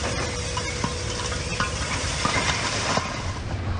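Loose waste tipping out of a raised telehandler bucket into a trailer: a crackling clatter of falling debris that thins out about three seconds in, over the machine's diesel engine running.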